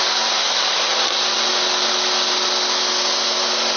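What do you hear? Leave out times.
A Milwaukee FUEL cordless impact driver hammers on a bolt, drawing up a threaded nut insert in the truck cab's sheet metal. Two short bursts come first.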